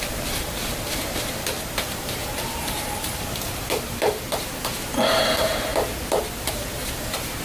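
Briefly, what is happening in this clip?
Silver-tip shaving brush working lather onto a bearded face and neck.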